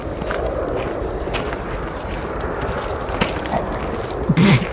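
Footsteps crunching on a gravel path, with scattered irregular steps. A brief loud call about four seconds in is the loudest sound.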